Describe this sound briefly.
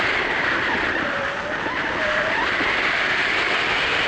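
Wind rushing over the microphone of a camera on a pole during tandem paragliding flight: a steady rush with slow swells.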